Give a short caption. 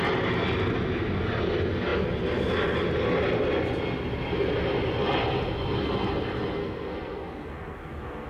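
Jet airliner engines during departure climb-out, a steady loud rumble.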